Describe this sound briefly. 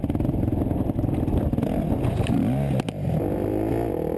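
KTM 250 SX two-stroke single-cylinder motocross engine running hard under load, its pitch rising and falling as the throttle opens and closes.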